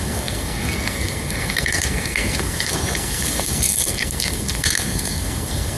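A cat crunching dry kibble: faint, sharp crunches in small clusters, loudest about one and a half seconds in and again about four and a half seconds in.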